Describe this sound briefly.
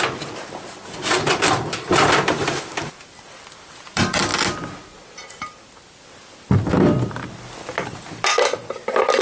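Thin sheet-metal panels of a Coleman folding camp oven being unfolded and fitted together: irregular clanks, rattles and scrapes of metal on metal.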